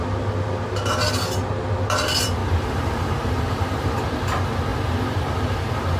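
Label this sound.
wok and spatula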